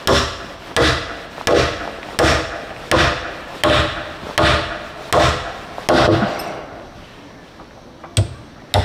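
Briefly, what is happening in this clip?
Wood being chopped with a blade.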